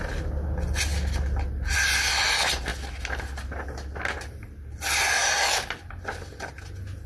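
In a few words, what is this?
knife cutting paper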